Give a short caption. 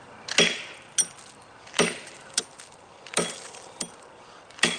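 Axe chopping into the side of a log, cutting a notch.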